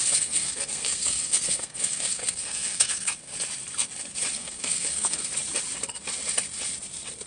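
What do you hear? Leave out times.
Close-up eating sounds: chewing and lip smacking on a sandwich.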